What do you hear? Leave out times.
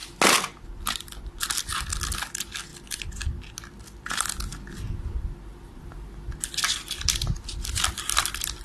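Hard clear-plastic surprise-egg capsule being worked open by hand: a series of sharp plastic clicks and snaps.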